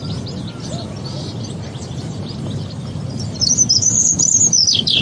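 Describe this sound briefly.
European robin singing.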